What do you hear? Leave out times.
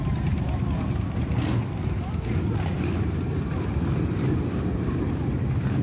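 A group of heavy cruiser motorcycles running together with a deep, steady engine rumble as the bikes pull away from the junction and ride past one after another.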